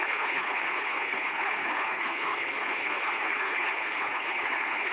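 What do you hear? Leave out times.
Steady, even hiss of background noise with no change over the whole stretch.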